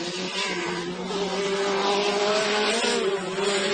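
Autocross race car engine running on a dirt track, its pitch held nearly steady, growing louder about one and a half seconds in.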